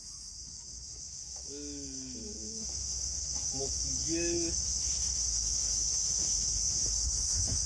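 Steady high-pitched insect chorus, swelling louder through the second half.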